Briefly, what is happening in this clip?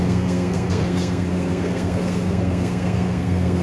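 Steady, unbroken low machine hum in a cooking area, with a light hiss of an egg frying on a hot flat-top griddle and a few faint ticks.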